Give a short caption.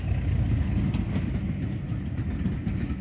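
Diesel-hauled passenger train passing and moving away.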